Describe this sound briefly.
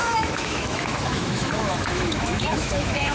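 Indistinct voices of people on a busy street, with the low rumble of walking on a handheld phone's microphone.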